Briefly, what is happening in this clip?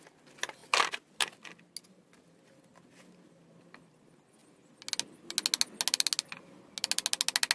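Iron railroad spikes clinking and rattling against each other in short irregular bursts.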